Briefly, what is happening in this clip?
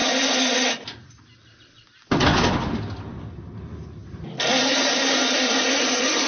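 Big trailer's jack being cranked by hand through its two-speed gearbox.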